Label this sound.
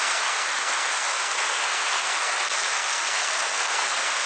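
rain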